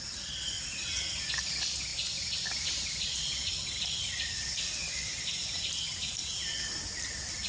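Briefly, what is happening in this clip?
Outdoor ambience.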